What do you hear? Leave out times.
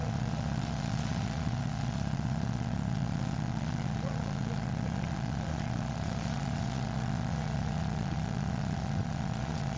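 A steady, unchanging hum with several constant tones, low and mid pitched together.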